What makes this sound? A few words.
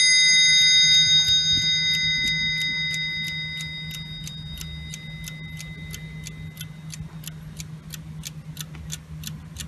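mantel clock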